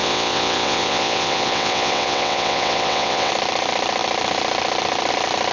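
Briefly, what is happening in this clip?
G&P Rapid M4 airsoft electric gun (AEG) firing on full auto at a high rate of fire.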